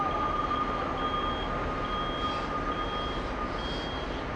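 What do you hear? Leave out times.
Boeing 777-300ER's jet engines giving a steady rumble as the airliner rolls out along the runway after landing and slows to turn off. A vehicle's reversing alarm beeps evenly throughout.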